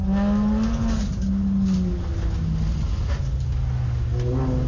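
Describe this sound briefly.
Volvo 850 rallycross car's five-cylinder engine racing hard, its revs repeatedly climbing and dropping through gear changes and corners.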